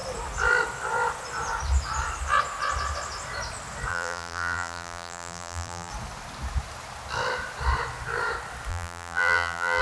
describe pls
Soundscapes > Nature
Redwood Ravens in Canyon with Echos, Wing Flaps, and Rushing water
Ravens and other birds in the Redwoods forest of Humboldt California, recorded with a Tascam field recorder, lightly processed in Reaper using Fab Filter, Izotope RX
serene, redwoods, raven, canyon, natural, birdsong, birds, ambience, calming, ravens, water, field-recording, animals, animal, landscape, beautiful, trees, calm, echo, nature, spring, stream, ambiance, ambient, forest, tree